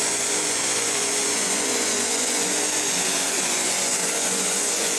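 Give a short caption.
Massey Ferguson 1150 pulling tractor's engine running flat out at high revs under full load as it drags a weight-transfer sled, its pitch wavering slightly, with a steady high whine above it.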